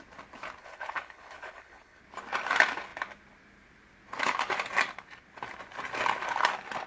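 Small cardboard boxes of WAGO 243 micro connectors handled and turned over in the hands: a few short rustling, scraping bursts of cardboard rubbing against fingers and against each other.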